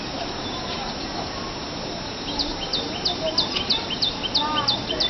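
A small bird calling: a rapid, even run of short, high, falling chirps, about four a second, starting about halfway through, over steady outdoor background noise.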